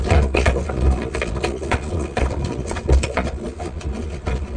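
A long screw being put in and driven into the refrigerator's side panel: a run of irregular small clicks and knocks from the screw and the panel being handled.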